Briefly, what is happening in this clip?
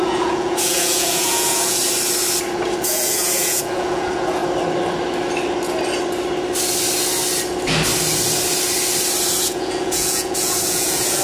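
Gravity-feed air spray gun spraying enamel paint: a steady hiss of compressed air and atomised paint that breaks off briefly several times as the trigger is let go, over a steady low hum.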